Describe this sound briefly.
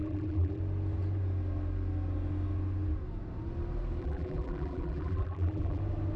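ASV RT-65 compact track loader's diesel engine and drive running under load, heard from inside its cab: a steady low drone with a whine above it that rises and falls in pitch as it works.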